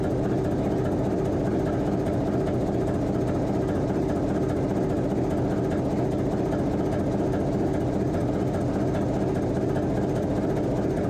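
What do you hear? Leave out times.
Loud, steady running of a TEM2UM shunting locomotive's turbocharged diesel engine, held under load during a post-repair load test.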